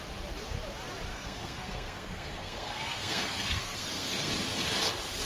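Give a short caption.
Rushing wind noise on the microphone.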